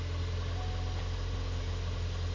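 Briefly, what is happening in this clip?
Lifted rally Mazda Miata's four-cylinder engine running at low revs as the car creeps up close: a steady deep rumble that grows a little louder.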